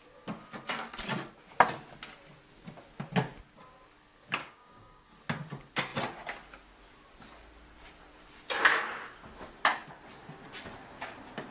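A Renault Mégane's plastic cowl grille under the windscreen being unclipped and lifted off by hand: a run of sharp plastic clicks and knocks, with a longer scrape about eight and a half seconds in.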